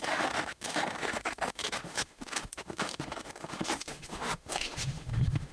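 Knife blade cutting through a dense foam case insert: a run of quick, uneven scraping strokes. A low thump comes near the end.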